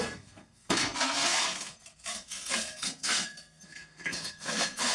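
Flat steel bar scraping and sliding across the steel top plate of an anvil stand, in about three long rasping strokes with a faint metallic ring.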